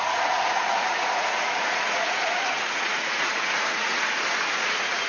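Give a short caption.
A large theatre audience applauding steadily.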